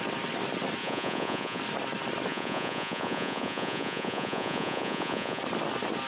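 Hand sanding: a sanding block with 120-grit paper scrubbed back and forth over body filler on a car bumper, a continuous rasping.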